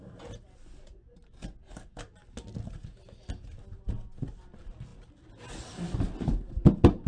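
Cardboard shipping case and card boxes being handled, with a run of light knocks and taps. About five seconds in comes a louder stretch of cardboard scraping and sliding with several thumps as the case is pulled up off the stacked boxes.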